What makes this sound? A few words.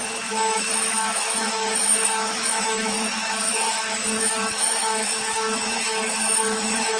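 CNC router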